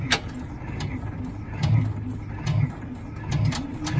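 Brother Entrepreneur Pro X ten-needle embroidery machine starting to stitch a design. Its mechanism gives irregular sharp clicks and short low whirring bursts over a steady hum.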